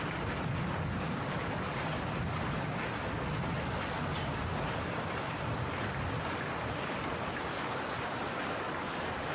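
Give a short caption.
Steady heavy rain falling, a dense, even hiss with a few low swells underneath.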